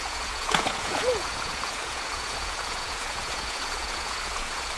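Steady rushing of a stream, with a small waterfall spilling into it, and a brief knock about half a second in.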